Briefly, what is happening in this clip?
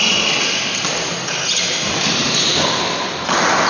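Badminton doubles play: sharp racket hits on the shuttlecock at irregular intervals and players' footsteps on the court, echoing in a large hall, over steady chatter and calls from spectators.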